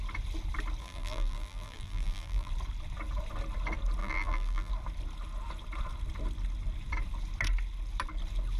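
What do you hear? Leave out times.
Hobie 16 catamaran hull moving through choppy water under sail: a steady rush of water with frequent short splashes and slaps, over a deep rumble of wind on the microphone.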